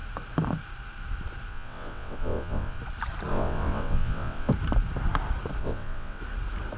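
Water splashing around a landing net as it is dipped over a boat's side to land a pike, a few short sharp splashes and knocks over a steady low rumble.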